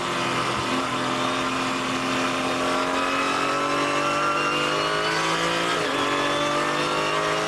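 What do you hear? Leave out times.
Porsche 981 GT4R race car's flat-six engine at high revs, heard from inside the car.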